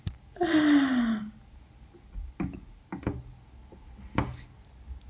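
A short breathy vocal sound, falling in pitch, about half a second in, like a sigh or a drawn-out 'hmm'; then a few soft, separate clicks and light knocks in a quiet small room.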